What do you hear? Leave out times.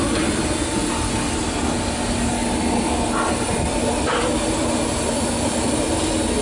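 Injection moulding machines running: a steady hum with hiss, and a few sharp clicks or knocks scattered through.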